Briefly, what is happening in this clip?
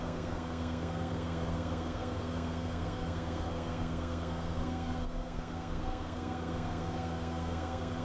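1957 Schlieren single-speed traction elevator travelling in its shaft, heard from inside the cab: a steady, loud machine hum with several held tones over a low rumble.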